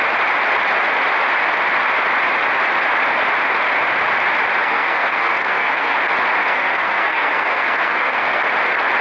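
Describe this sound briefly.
Large arena crowd applauding in a long ovation: steady, unbroken clapping.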